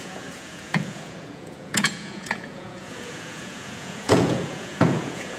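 Sharp metal clicks and clinks of pliers working the handbrake cable and spring free from a rear drum brake shoe. There are about six separate clicks, the loudest about one and a half seconds in and twice near the end.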